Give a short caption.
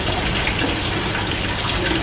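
Water trickling steadily.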